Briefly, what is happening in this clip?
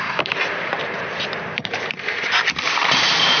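Ice hockey sticks and pucks on the rink: several sharp clacks of stick and puck striking.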